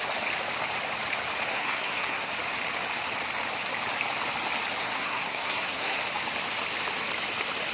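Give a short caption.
Steady rush of running water, an even, unbroken sound with no distinct splashes or knocks.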